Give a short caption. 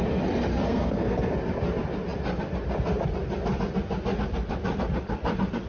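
BR Standard Class 5 4-6-0 steam locomotive chuffing steadily as it approaches with a train of coaches.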